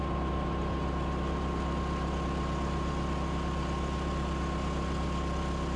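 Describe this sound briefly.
Briggs & Stratton Vanguard EFI engine of a mud boat running steadily at speed, close up, with the surface-drive's spray rushing behind the hull.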